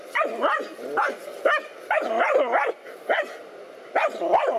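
Dog barking at a snake it is confronting: short sharp barks in clusters, several close together, with brief pauses between the clusters.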